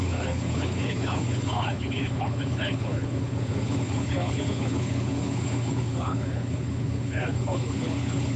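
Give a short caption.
A steady, low engine drone with no revving.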